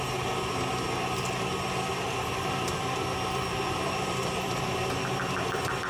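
Electric stand mixer running steadily, its beater creaming softened butter and sugar together. A fast rhythmic ticking joins in about five seconds in.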